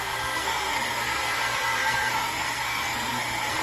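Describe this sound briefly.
Hair dryer blowing steadily, a constant airy hiss with a faint whine, drying a freshly bathed dog's wet coat.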